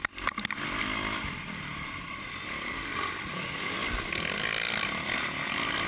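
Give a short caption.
Dirt bike engine revving up and down under hard riding, heard from a camera mounted on the bike, with wind noise on the microphone.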